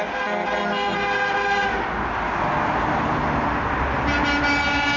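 Vehicle horns honking from passing convoy traffic. Horn blasts sound over the first couple of seconds, a rush of passing-vehicle noise follows, and another long horn blast starts about four seconds in.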